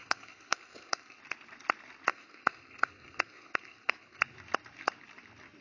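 Hand claps in a steady rhythm, about two to three a second, stopping about five seconds in.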